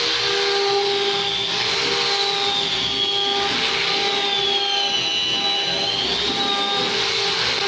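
Handheld angle grinder with a sanding disc running against wood: a steady high motor whine over the hiss of the disc, its pitch sagging and recovering about four and a half to six and a half seconds in as the disc is pressed into the wood.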